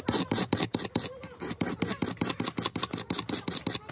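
Rapid, even back-and-forth rubbing strokes by hand on a hard surface, about seven a second, pausing briefly just before the end.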